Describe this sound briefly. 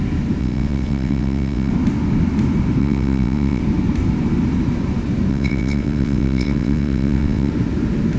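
Steady low rush of a river.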